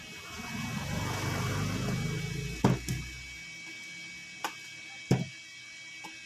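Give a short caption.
Handling noise at a workbench.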